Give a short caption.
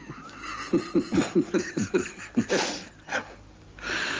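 Men laughing out loud: two runs of quick, rhythmic "ha-ha-ha" pulses.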